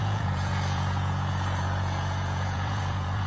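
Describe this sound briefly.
New Holland 3600-2 tractor's turbocharged diesel engine running steadily under load while pulling a disc harrow through dry soil.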